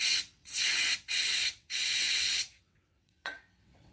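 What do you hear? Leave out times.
Aerosol carburettor cleaner sprayed through its extension straw into a car fuel filter to flush dirt out of it.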